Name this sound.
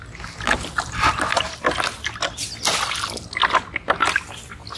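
eels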